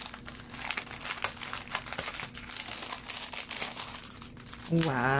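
Clear plastic packaging sleeve crinkling in quick, irregular crackles as it is opened and a CD and postcard are slid out of it.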